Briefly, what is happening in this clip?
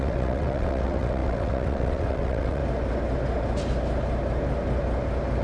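Railway diesel engine running steadily, a constant low hum under a mid-pitched drone.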